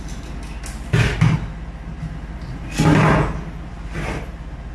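Knocks and clatter of small plastic and metal fan-mounting parts being handled on a tabletop: three short bumps, about a second in, about three seconds in and a softer one just after, over a steady low electrical hum.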